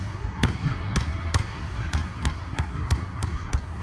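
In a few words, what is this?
basketball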